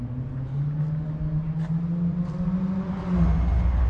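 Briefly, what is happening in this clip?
A motor vehicle's engine speeding up, its pitch slowly rising.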